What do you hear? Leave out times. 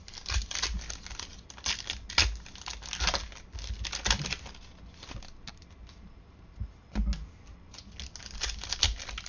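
Foil trading-card packs being torn open and crinkled by hand, a run of irregular short crackling rips.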